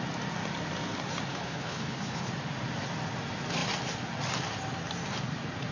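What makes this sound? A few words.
vehicle engine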